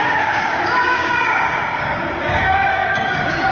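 A basketball dribbled on a hardwood gym floor during play, with players' voices calling out and echoing in the large hall.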